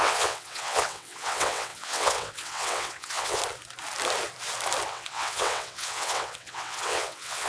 Walking Raincoat Cloth Layer
This is a Foley raincoat layer for matching footsteps.
During the first half of this file, Character walks at medium speed then accelerates slightly and his walking becomes a bit unstable. There's a bit of performed breathing at the end.
Sennheiser 416 into Neve Portico preamp, Reaper.
raincoat, layer, foley, cloth, footsteps, recording